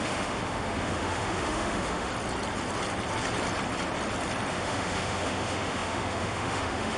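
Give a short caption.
Steady rush of wind and water, with a low, even rumble underneath, around a large container ship under way.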